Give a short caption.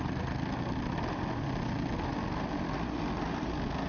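DLE 55 single-cylinder two-stroke petrol engine of a 2.2 m Sebart aerobatic model plane running on the ground, idling steadily.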